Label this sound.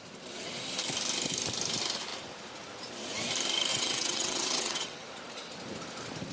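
power tool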